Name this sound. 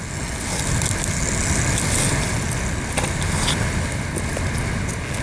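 ambient noise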